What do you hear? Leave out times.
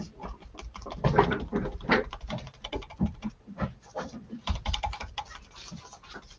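Foam blending dome dabbing Distress Micro Glaze wax through a plastic stencil onto cardstock.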